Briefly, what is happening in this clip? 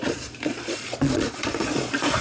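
Handling of boxes and packaging: irregular clicks, knocks, scraping and rustling.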